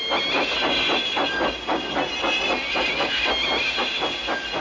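Steam locomotive chuffing hard, rapid even puffs about five a second over a steady hiss: the engine straining to push. It stops abruptly near the end.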